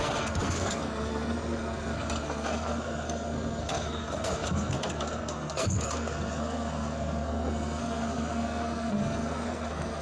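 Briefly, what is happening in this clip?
Ekolog forestry forwarder's diesel engine running steadily under hydraulic crane work, with logs knocking and clattering as the grapple drops them into the load bunk.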